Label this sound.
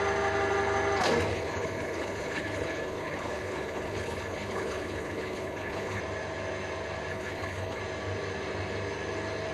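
milling machine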